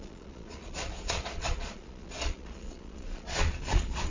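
Knife sawing through a watermelon: a run of irregular rasping strokes, loudest near the end.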